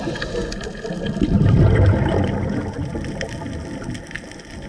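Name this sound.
water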